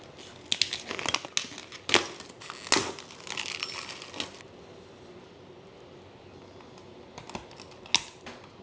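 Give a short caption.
Plastic cling film crinkling and tearing as it is peeled off a lidded soup pot.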